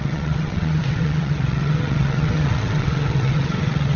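A motor engine running steadily, a low, even hum with a fast pulse.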